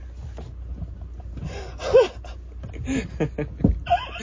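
Two men laughing hard and gasping for breath. The loudest laugh comes about two seconds in, followed by a run of short, choppy laughs. A steady low hum runs underneath.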